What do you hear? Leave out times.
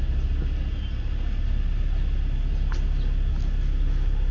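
Steady low rumble of wind on the microphone, with a couple of faint short clicks over it.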